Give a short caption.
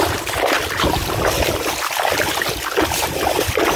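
Water splashing in irregular bursts, with wind buffeting the microphone.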